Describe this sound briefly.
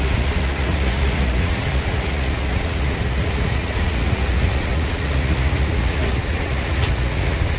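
Steady cabin noise of a bus driving on a highway through heavy rain: a deep rumble of engine and tyres under an even hiss of rain and wet road.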